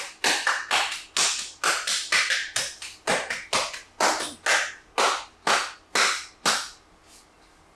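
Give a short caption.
Massage percussion.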